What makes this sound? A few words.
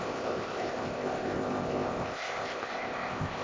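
skid steer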